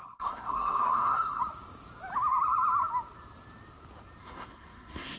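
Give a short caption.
Common loon tremolo.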